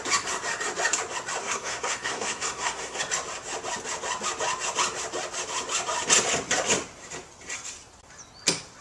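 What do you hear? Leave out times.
Hand saw cutting wood with quick back-and-forth strokes, in two spells with a short pause between.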